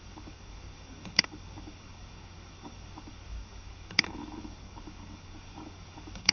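Three sharp computer-mouse clicks, a few seconds apart, over a faint steady low hum. The clicks open a right-click spelling menu in a slide and pick a correction.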